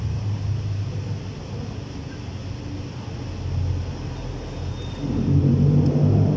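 Low, steady engine-like rumble that swells louder for about a second and a half near the end.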